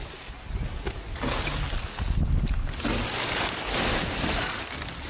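Wind buffeting an action-camera microphone, with plastic rubbish bags rustling as they are pushed about and a pillow is pulled from a metal skip.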